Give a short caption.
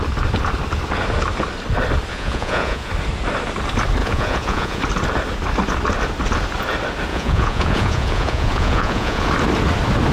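Enduro mountain bike ridden fast down dirt forest singletrack: tyres on dirt and roots, with the frame and chain rattling over bumps and wind buffeting the camera microphone.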